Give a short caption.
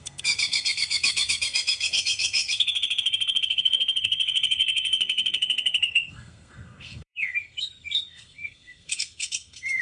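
Caged greater green leafbird (cucak ijo) singing.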